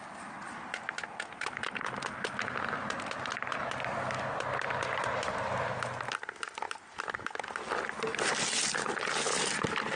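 Pomegranate seeds dropping into a plastic bowl as the fruit is broken apart by hand, a quick run of small sharp clicks. Near the end, hands squeezing and mixing sliced onions with the seeds in the bowl make a denser crinkling rustle.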